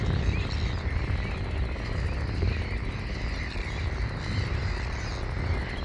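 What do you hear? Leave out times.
Strong wind buffeting the phone's microphone, a steady low rumble, with faint high animal chirps in the background.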